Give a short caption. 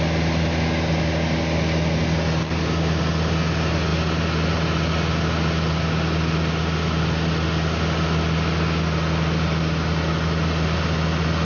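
Light aircraft's engine and propeller running steadily in flight, a constant low drone heard inside the cabin.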